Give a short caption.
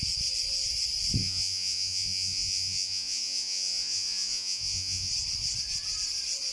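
A chorus of cicadas buzzing: a continuous, even, high-pitched shrill.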